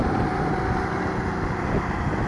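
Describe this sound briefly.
Ride-on power trowel's engine running loud and steady while its rotating blades finish fresh concrete.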